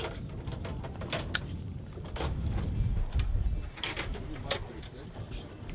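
Steady low rumble aboard a boat at sea, with several short sharp knocks and clicks.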